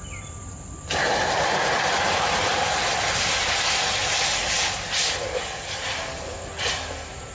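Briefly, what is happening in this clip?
Water poured from a steel cup onto melted, caramelising sugar in a hot pan over a wood fire.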